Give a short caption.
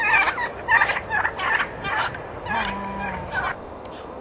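A flock of barnacle geese and other waterfowl calling in many short, overlapping calls.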